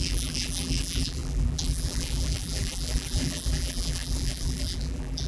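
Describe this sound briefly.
Pocketknife blade stroked back and forth across a small handheld whetstone, steel scraping on stone in faint, quick repeated strokes that come in runs with short pauses between them.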